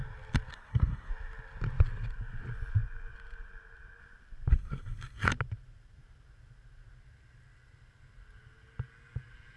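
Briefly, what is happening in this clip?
Wind buffeting the microphone of a body-worn camera, with knocks and rustles from handling.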